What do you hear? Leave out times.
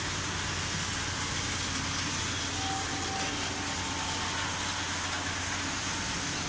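Factory machine noise from an automatic filter assembly line: a steady hiss with a low hum underneath.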